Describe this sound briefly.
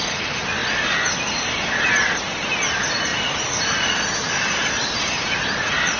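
Small birds chirping repeatedly over a steady hiss.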